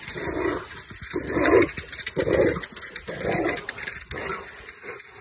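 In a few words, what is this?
dog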